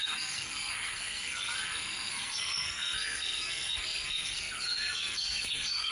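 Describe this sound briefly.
A chorus of many birds calling at once, with overlapping repeated whistled notes, chirps and trills.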